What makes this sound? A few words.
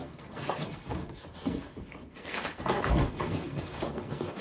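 plastic bag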